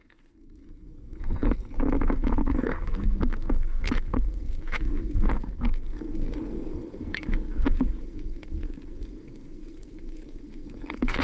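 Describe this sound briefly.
Band-powered speargun fired underwater.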